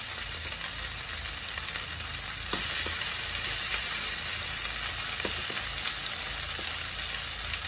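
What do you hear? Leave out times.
Shrimp sizzling in a non-stick frying pan as chopsticks turn them, with a few light clicks.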